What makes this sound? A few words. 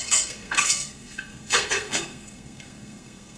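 ladle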